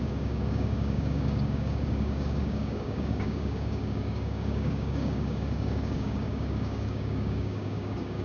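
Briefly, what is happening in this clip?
Cabin noise of a LiAZ 5292.67 city bus on the move.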